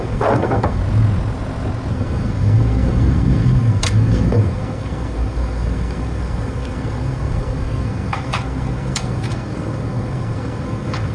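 Scattered light knocks and clicks from hand work on a timber deck-roof frame and an aluminium stepladder, a cluster of them near the start, over a low rumble that drops about four and a half seconds in.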